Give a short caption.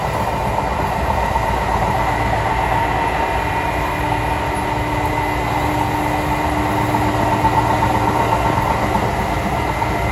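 Kintetsu express electric train heard from inside a passenger car while running at speed: a steady rumble of wheels on rail, with faint steady whining tones over it.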